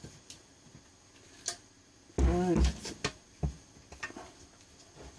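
Scattered light clicks and taps of small metal parts being worked loose by hand: the front-panel neon indicator lamp and its little metal retaining brackets. A short voiced utterance about two and a half seconds in is the loudest sound.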